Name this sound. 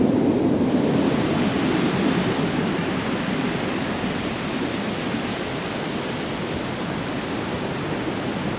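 wind and surf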